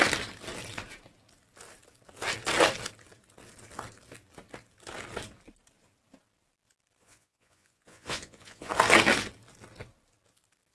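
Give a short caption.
Panini Prizm foil trading-card pack wrappers being torn open and crinkled by hand, in several separate bursts of tearing and rustling with pauses between.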